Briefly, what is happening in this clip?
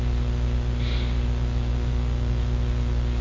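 Steady low electrical mains hum, buzzy and unchanging.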